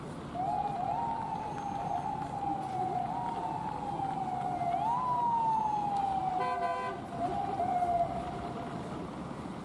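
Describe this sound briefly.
Russian police car sirens sounding over city traffic. First comes a fast yelp.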